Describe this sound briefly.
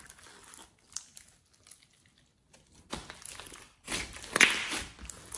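Glossy slime mixed with floam beads, clay and glitter being stretched, folded and squeezed by hand: sticky clicks, pops and crackles in irregular bursts with short pauses between.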